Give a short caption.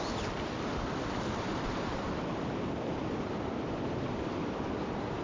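Steady rushing of a fast river running over rocks.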